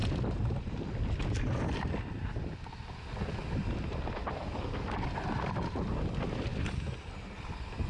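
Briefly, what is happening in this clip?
Wind buffeting the microphone on a moving mountain bike over a dirt forest trail, mixed with tyre noise and scattered knocks and rattles from bumps.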